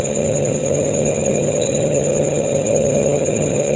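Steady background hiss and hum with a constant thin high-pitched whine, without any distinct events.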